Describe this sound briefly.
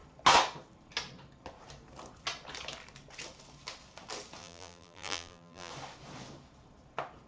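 Hands opening a boxed hockey card product: cardboard sliding and a lidded inner case being handled, a string of irregular knocks, taps and scrapes.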